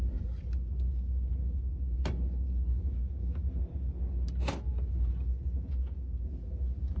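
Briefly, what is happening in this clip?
Steady low rumble of a KTX high-speed train at speed, heard inside the passenger car.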